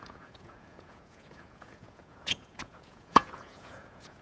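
Tennis ball strikes on a hard court during forehand drives: a few sharp pops of ball on racket strings and ball bouncing. The loudest comes about three seconds in.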